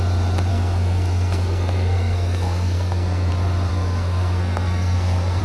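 Steady low drone of an idling diesel locomotive engine, unchanging throughout.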